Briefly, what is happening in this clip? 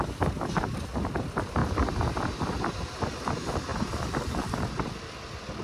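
Heavy diesel earthmoving machinery running, with irregular metallic clattering and wind buffeting the microphone.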